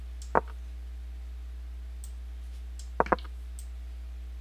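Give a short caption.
Computer mouse clicking as chess moves are entered: about a dozen short, sharp clicks at irregular intervals, several in quick pairs, over a steady low hum.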